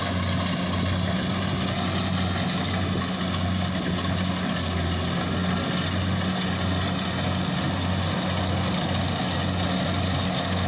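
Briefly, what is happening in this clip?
Kubota DC-70 combine harvester's diesel engine running steadily at working speed with an even pulsing throb, as the machine crawls through deep, sticky mud that it sinks into.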